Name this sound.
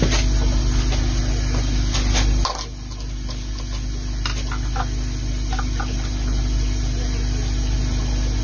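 electrical hum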